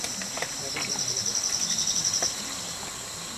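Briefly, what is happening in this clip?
Insects trilling on a steady high note.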